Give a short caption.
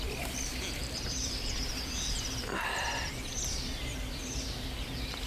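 Small birds chirping and singing in the riverside trees over a steady low rumble of wind on the microphone.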